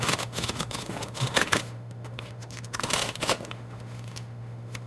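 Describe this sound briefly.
Packing tape on a cardboard shipping box being slit and scraped open with a pen-shaped tool.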